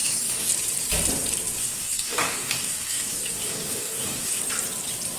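Hot oil sizzling steadily as crumb-coated chicken drumsticks deep-fry, with a couple of soft knocks and a short sharper clatter near the end.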